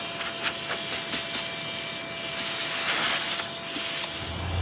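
Vacuum hose sucking drilling debris off a steel van roof: a steady suction hiss with a faint whine, and a run of small ticks in the first second and a half as metal particles are pulled into the nozzle.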